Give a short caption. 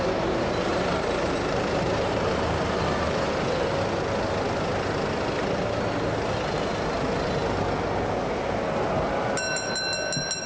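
Steady street din from a busy market street.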